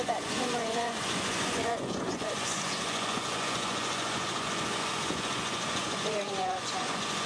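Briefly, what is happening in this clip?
A sailboat's inboard engine running steadily under wind and water noise.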